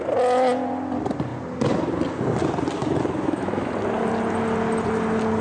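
Sports cars driving along the road, loud engine and tyre noise, with a steady engine drone through the second half and an engine revving up near the end.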